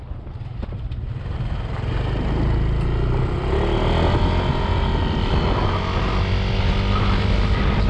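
Motorcycle or scooter engine running on the move, its pitch climbing as it speeds up about halfway through, under heavy wind rumble on the microphone.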